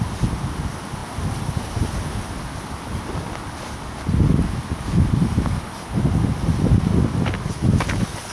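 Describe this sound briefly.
Wind gusting across the microphone.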